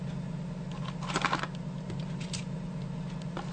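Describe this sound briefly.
Frozen pizza snack rolls being set one by one into a foil-lined pan: light irregular clicks and crinkles of foil, sometimes in quick clusters, over a steady low hum.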